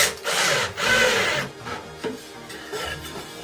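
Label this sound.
cordless drill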